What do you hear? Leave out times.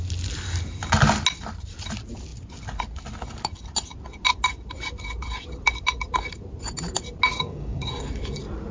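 A metal spoon scraping and clinking against a glass mixing bowl as a crumbly buttered Oreo mixture is scooped out into a metal cake pan. There are a handful of sharp clinks.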